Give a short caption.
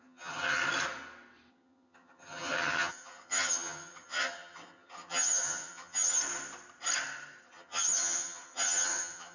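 A file rasping across the steel teeth of a handsaw plate, sharpening each tooth by filing away the flat left on its tip.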